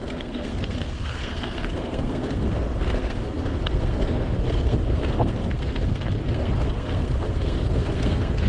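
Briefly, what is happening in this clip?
Wind buffeting a chest-mounted GoPro's microphone as a mountain bike rolls along a gravel road, with the tyres crunching and rattling over loose stones.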